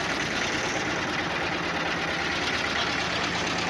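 Engine of a crowded boat running steadily under way.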